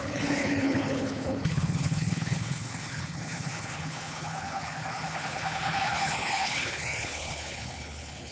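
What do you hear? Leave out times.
A motor vehicle's engine approaching and passing: it grows louder.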